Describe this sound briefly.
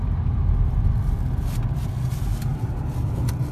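Low, steady rumble of a Volkswagen ID.3 electric car moving slowly, heard from inside the cabin, with a few faint clicks.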